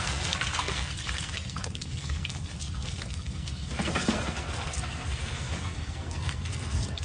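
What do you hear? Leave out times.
Shallow muddy pond water splashing and trickling as hands and stranded fish stir it, over a steady low rumble.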